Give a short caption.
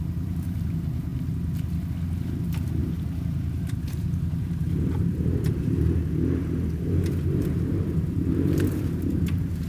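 ATV stuck in mud, its engine running steadily.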